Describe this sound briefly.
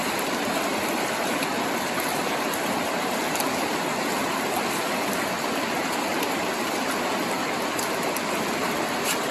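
Shallow river current running steadily over a riffle, an even rush of water throughout.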